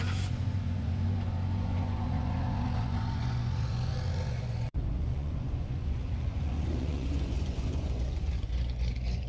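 A Lamborghini Gallardo's V10 engine running as the car rolls slowly past. After a brief dropout about four and a half seconds in, a C6 Corvette's V8 engine runs with a deeper, lower note as it drives by.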